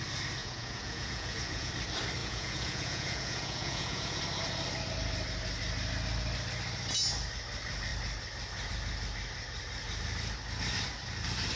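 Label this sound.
car engine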